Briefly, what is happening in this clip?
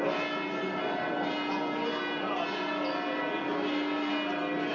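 Church bells pealing continuously, many overlapping ringing tones struck again and again.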